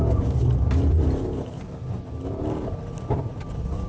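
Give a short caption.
The 5.5-litre twin-turbo V8 of a Mercedes-AMG GLS 63, heard from inside the cabin while the SUV is driven sideways with stability control off.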